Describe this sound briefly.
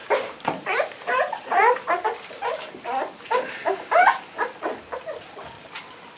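Leonberger puppies eating minced tripe from a steel bowl: quick wet chewing and smacking clicks throughout.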